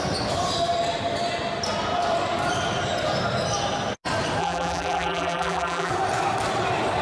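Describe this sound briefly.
Basketball game in a large gym hall: a basketball bouncing on the hardwood court amid an echoing hubbub of indistinct players' and spectators' voices.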